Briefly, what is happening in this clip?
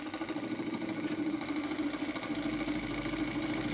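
Märklin 4106 live steam model engine running steadily under steam: a fast, even patter of exhaust beats and mechanical rattle over a steady hum.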